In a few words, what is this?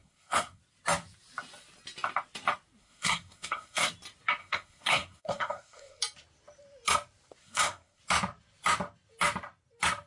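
chopping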